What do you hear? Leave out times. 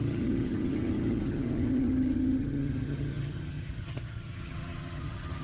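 Motorcycle engine running on the move, its pitch rising and falling as the throttle is opened and closed.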